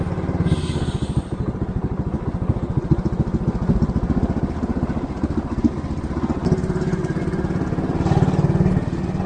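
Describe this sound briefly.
Motorbike engine running steadily during a ride, with a rapid even pulse low down.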